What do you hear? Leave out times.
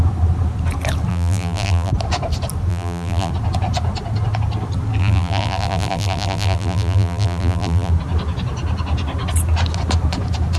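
Small dog panting and making wet mouth and licking sounds close to the microphone, with many sharp clicks and a steady low hum underneath.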